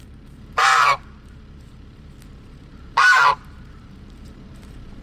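Angry gander honking twice, two short loud honks about two seconds apart: an aggressive guard goose confronting the person at the fence.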